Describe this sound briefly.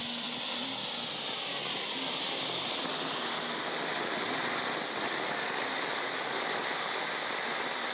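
Ground fountain firework (a 'Vulkan') burning and spraying sparks with a loud, steady hiss.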